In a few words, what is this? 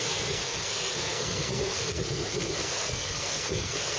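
waterfall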